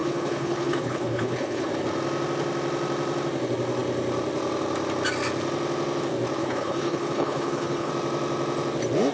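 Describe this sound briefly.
John Deere 2950 tractor's diesel engine running steadily while its hydraulics unfold a hay rake.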